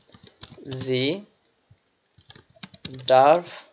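Computer keyboard keys clicking in short runs as words are typed, with a voice speaking briefly twice, about a second in and near the end.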